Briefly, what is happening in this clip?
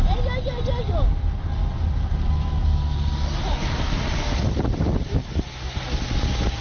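Steady low rumble of a moving vehicle's engine and road noise, heard from inside the cabin.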